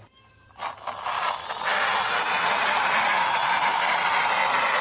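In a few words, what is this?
toy excavator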